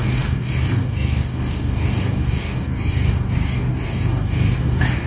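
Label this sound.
cricket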